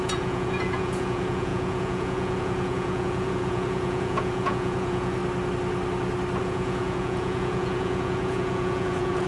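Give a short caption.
Tigercat L830C feller buncher's diesel engine running steadily under hydraulic load, with a constant whine over the engine note, as its hydraulics push the piston out of the opened cylinder barrel.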